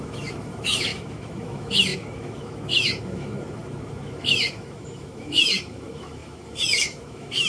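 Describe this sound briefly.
Fledgling eastern bluebird giving repeated short, high begging calls, each dropping slightly in pitch.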